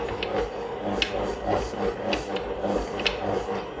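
Stand mixer running with its dough hook kneading bread dough: a steady motor hum, with the dough knocking and rubbing against the bowl about twice a second.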